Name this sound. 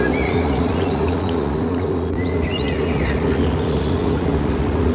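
songbird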